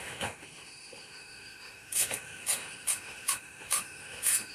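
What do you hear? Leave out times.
Crisp pani puri shells crunching.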